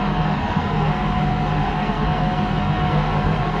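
Steady machine noise with a low hum and a faint high steady tone, from a BGA rework station heating a laptop motherboard toward solder reflow to lift the graphics chip.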